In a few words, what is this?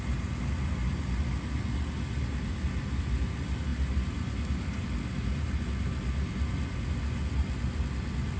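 furnace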